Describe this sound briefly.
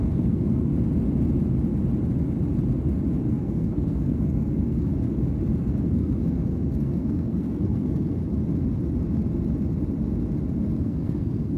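Boeing 737-900ER's CFM56-7B jet engines heard from inside the cabin.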